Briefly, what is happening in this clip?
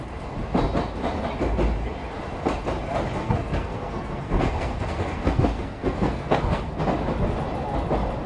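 Vintage varnished passenger coach on the move, heard from inside: a steady running noise with frequent knocks and rattles from the wheels and the car body.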